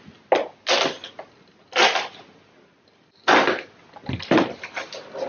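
Cardboard shipping box being cut open and handled: a handful of separate short scrapes and rustles of cardboard and packing tape, with quiet gaps between them.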